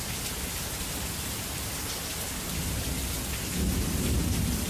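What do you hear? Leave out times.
Thunderstorm ambience.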